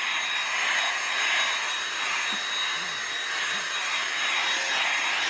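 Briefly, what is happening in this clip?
White stick vacuum cleaner with a clear dust cup running steadily as its floor nozzle is pushed over foam floor mats, sucking up cat fur. A constant motor whine over a steady airy rush.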